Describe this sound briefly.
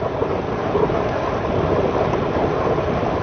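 Steady rushing noise of a bicycle riding on an asphalt path.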